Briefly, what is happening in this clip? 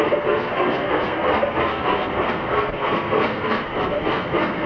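Czechoslovak class 556.0 heavy freight steam locomotive passing under power with its train.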